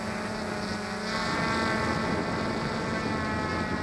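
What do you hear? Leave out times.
Small multirotor drone's electric motors and propellers whining, close up from on board.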